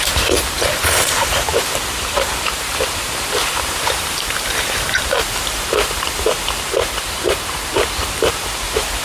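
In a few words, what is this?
chewing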